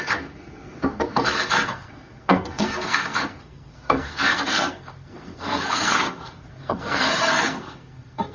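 Stanley 6-inch block plane taking thin shavings along a softwood paddle shaft: about seven even push strokes, each under a second long with a short pause between.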